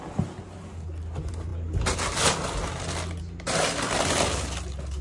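Tissue paper rustling and crinkling in a shoebox as a gloved hand pushes it aside, in two bursts, one about two seconds in and a longer one from about three and a half seconds in.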